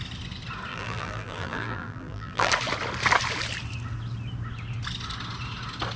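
Creek water sloshing and splashing, with a loud burst of splashing about two and a half seconds in and another near the end, over a steady low rumble.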